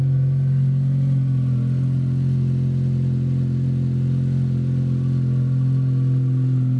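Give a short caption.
A 9th-generation Honda Civic Si's 2.4-litre four-cylinder engine, fitted with an open cone-filter intake, idling steadily just after start-up on freshly changed oil, sounding good.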